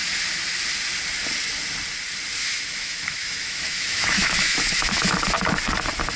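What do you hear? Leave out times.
Wind rushing on the action camera's microphone. It comes with two spells of crackling rustle from the nylon fabric and lines of an Edel Power Atlas paraglider wing as it is handled.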